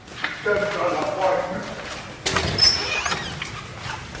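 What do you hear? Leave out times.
Indistinct voices talking.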